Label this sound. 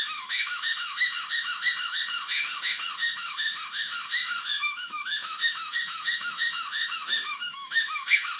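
dog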